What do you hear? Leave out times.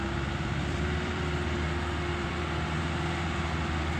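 Massey Ferguson 385 tractor's diesel engine working hard under heavy load, dragging a sand-laden trolley through mud, with an excavator's engine running alongside.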